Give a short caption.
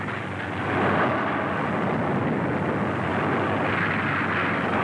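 Wartime battle soundtrack.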